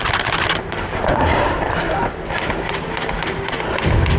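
Airsoft replica rifles firing: a dense cluster of sharp shots in the first second, then a steady run of clicking shots, about six or seven a second, from about halfway through.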